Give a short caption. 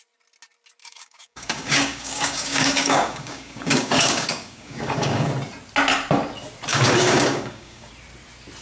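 Metal parts of a vintage Tonka cement mixer toy being handled and pulled apart on a workbench: irregular scraping, clattering and knocks of pressed steel on the bench. A short steady ringing tone with several pitches comes before it, and a steady low hum runs under the later handling.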